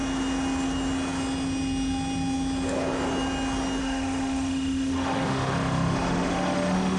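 Thermwood CNC router spindle running with a steady hum while its bit cuts a pocket along a square wooden post on the rotary device. The cutting noise rises and falls as the bit moves through the wood.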